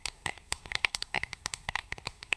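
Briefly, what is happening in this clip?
Long fingernails tapping and scratching quickly on a small makeup product held close to the microphone, in dense, irregular clicks with some crinkling.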